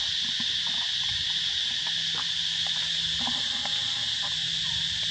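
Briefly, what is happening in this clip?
Steady, high-pitched drone of forest insects.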